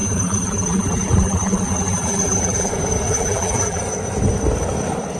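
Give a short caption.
Single-engine light helicopter running close by.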